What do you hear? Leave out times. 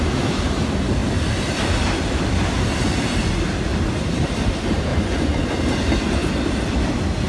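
Double-stack intermodal freight train rolling past.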